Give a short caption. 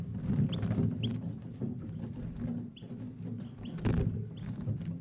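European goldfinches in an aviary giving short, high, rising call notes now and then, with sharp clicks and flutters of the birds moving about the perches and cage, over a low rumble.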